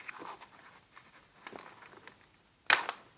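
Glossy magazine poster paper being handled, with faint rustles and one sharp, loud crackle of paper about two and a half seconds in.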